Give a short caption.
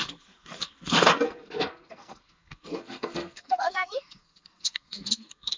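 People talking in short, irregular bursts, with some household clatter.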